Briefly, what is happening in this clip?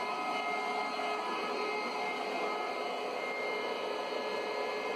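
Hoover Runabout Deluxe upright vacuum cleaner's 12-amp motor running: a very loud, steady whine with several fixed tones over a rushing noise.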